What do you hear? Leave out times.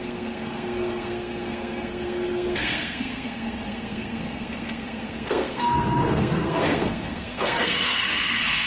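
Fadal 914-15 CNC vertical machining center powered up and running with a steady hum and a steady tone.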